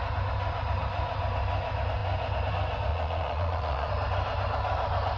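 HO scale model trains running: a steady rolling rush of metal wheels on the rails with the locomotives' motors whirring, over a constant low hum.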